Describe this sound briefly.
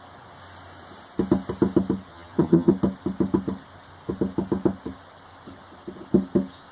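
A tufted titmouse pecking at sunflower seeds on the floor of a clear acrylic window feeder.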